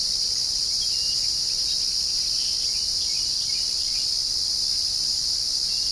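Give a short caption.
A steady, high-pitched dawn chorus of insects such as crickets fills the air without a break, with a few faint bird chirps scattered over it.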